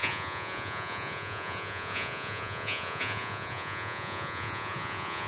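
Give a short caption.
Electric pet hair clippers running steadily as they shave through a long-haired cat's fur.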